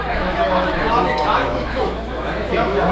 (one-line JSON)
{"title": "Ami Hotel, Taipei - Dine together", "date": "2013-06-29 18:55:00", "description": "Artists from different countries are dinner, Sony PCM D50 + Soundman OKM II", "latitude": "25.06", "longitude": "121.53", "altitude": "10", "timezone": "Asia/Taipei"}